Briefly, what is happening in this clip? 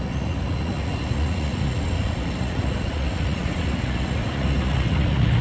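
Road traffic: a steady low hum of vehicle engines.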